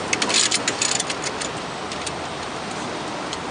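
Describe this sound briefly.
Ratchet wrench clicking in short runs as rear brake caliper bracket bolts are backed out.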